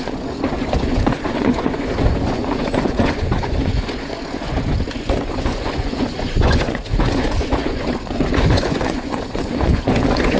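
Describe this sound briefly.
An engine running steadily, with wind buffeting the microphone.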